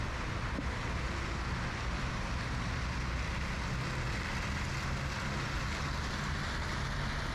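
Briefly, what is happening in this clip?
Steady road traffic on a wet city avenue in the rain: a continuous hiss of tyres on wet road over the running of passing cars' engines.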